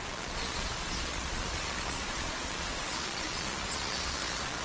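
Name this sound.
songbird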